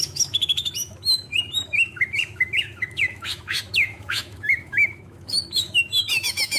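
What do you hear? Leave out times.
Cucak ijo (green leafbird) singing: bursts of very fast rattling trills alternate with runs of quick, separate whistled notes, over a faint low hum.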